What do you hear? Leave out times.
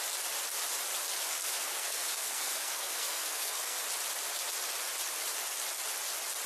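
Steady rain: an even hiss of falling drops that keeps up without a break.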